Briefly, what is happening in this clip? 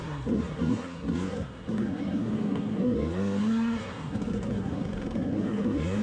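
Enduro dirt bike engine revved over and over, its pitch climbing and dropping in quick repeated blips.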